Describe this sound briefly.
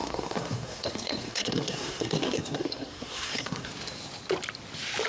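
Kayak being paddled.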